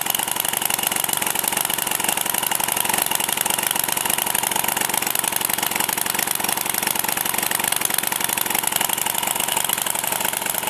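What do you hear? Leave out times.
JAP 2A single-cylinder petrol stationary engine running steadily with a rapid even beat, a little too fast, which the owner puts down to the governor needing adjustment.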